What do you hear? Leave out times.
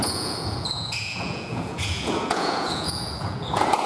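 Squash rally.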